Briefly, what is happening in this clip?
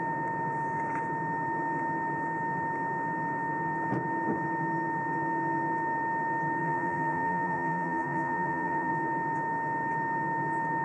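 Cabin noise inside an Airbus A319 taxiing.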